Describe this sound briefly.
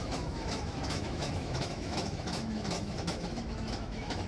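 Mine-ride ore cars rolling along their track, a steady rumble with a rapid, constant clatter of wheels and car couplings.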